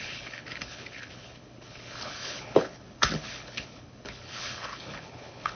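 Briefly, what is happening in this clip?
Bread dough being kneaded by hand on a floured silicone mat: faint soft swishes and presses.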